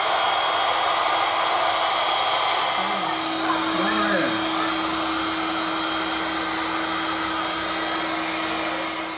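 Electric air blower running steadily as it inflates a Wubble Bubble ball, a constant whirring noise with a steady hum, cutting off at the very end.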